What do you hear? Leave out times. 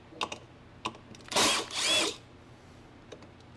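A cordless power driver running in four short bursts, backing out the four screws that hold the fan of a RedMax backpack blower engine; the last burst is the longest.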